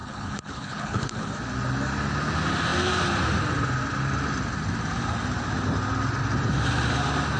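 Engine and road noise of a moving car heard from inside, growing louder about one and a half seconds in, with a short knock about half a second in.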